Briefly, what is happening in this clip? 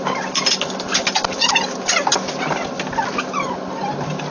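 Plastic bags and packing materials rustling and crinkling as belongings are handled and packed, in irregular bursts of crackles and clicks.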